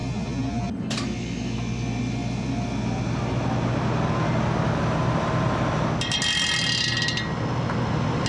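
Walk-in cooler evaporator fan motors running: a steady hum with rushing air that builds slightly, from fans the technician suspects are not all turning at the same speed. A brief metallic rattle about six and a half seconds in, with a click near the start and another near the end.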